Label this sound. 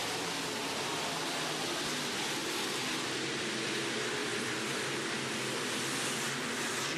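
race cars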